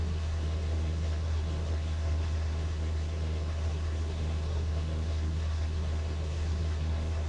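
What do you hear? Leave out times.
Floatplane's piston engine and propeller running steadily in flight, heard from inside the cockpit: a deep, even hum that holds the same pitch and level throughout.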